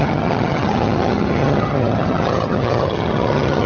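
Light Pro pulling tractor's engine running at the end of a pull, the tractor standing still on the sled; a few sharp pops about two and a half seconds in, after which it settles to a steady idle.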